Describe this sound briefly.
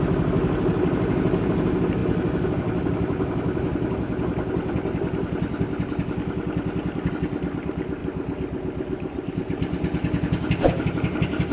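A small boat engine running steadily at cruising speed, with a fast even firing beat.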